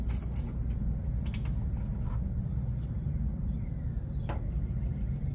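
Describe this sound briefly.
A steady, high-pitched drone of insects over a low rumble.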